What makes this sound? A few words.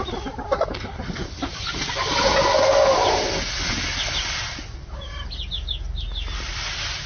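chicken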